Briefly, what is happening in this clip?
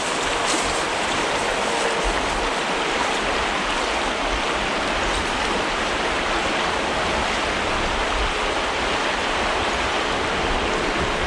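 Small creek running steadily over a shallow bed, a continuous rushing of water, with low wind rumble on the microphone.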